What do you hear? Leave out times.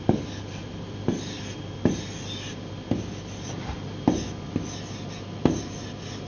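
Marker pen writing on a board: faint strokes of the tip across the surface.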